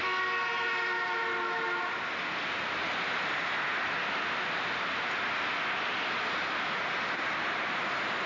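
Steady roar of street traffic, with a vehicle horn sounding a chord of several tones for about two seconds, starting just under half a second in.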